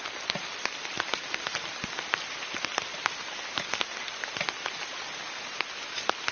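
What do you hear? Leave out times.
Steady rain falling, with many sharp individual drops ticking close by throughout.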